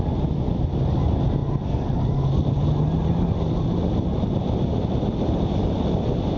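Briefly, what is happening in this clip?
Wind rushing over a bonnet-mounted camera's microphone on a car at speed.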